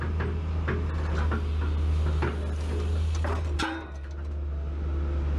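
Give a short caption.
Excavator's diesel engine and hydraulics running steadily, with scattered clinks and knocks of scrap metal as the hydraulic sorting attachment picks and drops pieces.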